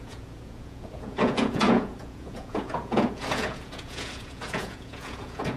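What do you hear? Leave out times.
Rummaging: a string of short knocks, clatters and rattles as supplies are shifted about while searching for something.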